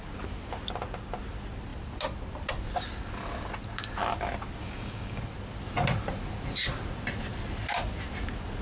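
A series of faint, separate clicks and taps as the front-panel buttons of a Pioneer VSX-D736S AV receiver are pressed, with a quick cluster of clicks near the end as its hinged front flap is lowered.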